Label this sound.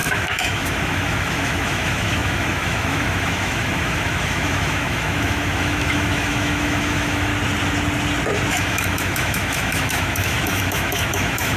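spoon and bowl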